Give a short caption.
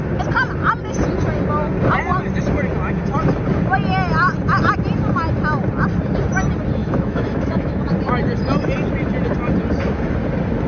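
1932 R1 subway car running through a tunnel: a loud, steady rumble of the wheels on the rails and the traction motors, with no let-up.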